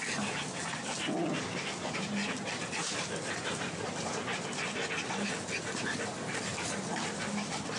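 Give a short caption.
Two dogs at play: faint panting with a few brief vocal sounds, amid scattered light taps and rustles.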